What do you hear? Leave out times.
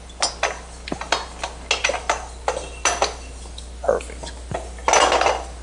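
Metal clanks and clinks as a pipe-fusion carriage's jaw is fitted onto its guide rods by hand.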